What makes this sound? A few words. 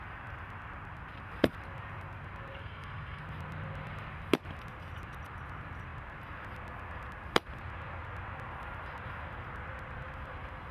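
catcher's mitt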